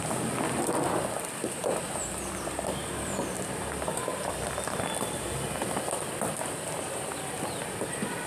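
Footsteps crunching on gravel, irregular sharp clicks and patters over a steady high hiss.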